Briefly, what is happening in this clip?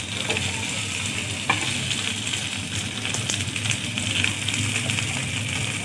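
Whole tilapia shallow-frying in a little oil on a nonstick tawa: steady sizzling, with light scrapes and taps of a wooden spatula.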